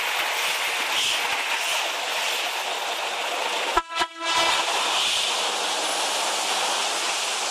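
Steady loud rushing hiss of floodwater and rain along a wet street. A vehicle horn sounds briefly about three and a half seconds in.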